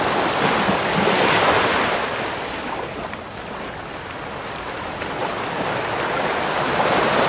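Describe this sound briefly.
Surf.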